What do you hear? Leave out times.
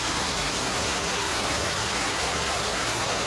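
Steady, even rushing noise with no distinct events in it.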